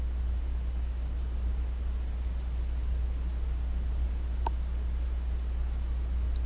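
Computer keyboard keys clicking faintly and irregularly as text is typed, over a steady low hum and hiss.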